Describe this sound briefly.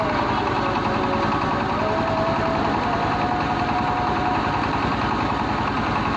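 Stationary diesel engine running steadily, driving a mobile rice huller as paddy is milled into rice, with a machine whine that sags and rises in pitch a few times.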